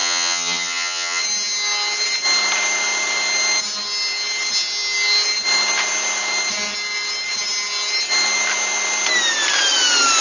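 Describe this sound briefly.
Table saw running with its blade nibbling a slot into a wooden lantern frame in repeated passes.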